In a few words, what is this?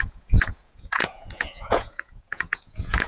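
footsteps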